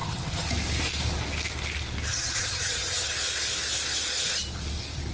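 Old head-gasket material being scraped and rubbed off a metal engine gasket mating surface. About two seconds in, a steady hiss starts and runs for about two seconds before cutting off.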